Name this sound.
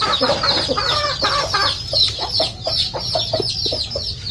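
chicken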